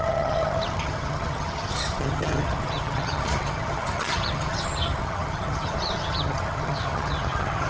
Apterou, Vamvakopoulo, Greece - in front of the apartment
a bit of area ambience in the suburbs of Chania. (sony d50)